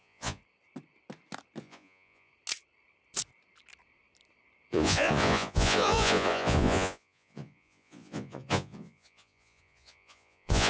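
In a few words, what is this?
sound effects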